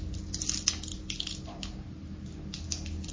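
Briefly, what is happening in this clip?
Crinkly cellophane candy wrapper being twisted and pulled open by fingers around a hard candy, giving irregular clusters of sharp crackles over a steady low hum.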